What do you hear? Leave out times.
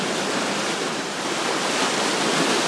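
Rough, churning canal water and a boat's wake rushing and breaking, with wind on the microphone.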